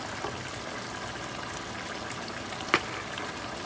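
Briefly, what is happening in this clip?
Salted-fish sauce simmering in a metal pan on a gas burner: a steady sizzle, broken by a few sharp clicks.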